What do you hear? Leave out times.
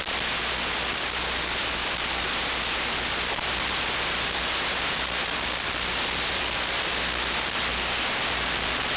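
Loud, steady static hiss from an analog FPV video receiver's audio channel, recorded by the goggles' DVR with no sound coming from the camera.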